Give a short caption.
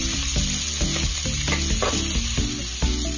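Roughly chopped onions sizzling in hot oil in a kadhai, with a spatula stirring and scraping against the pan in irregular strokes as they are sautéed.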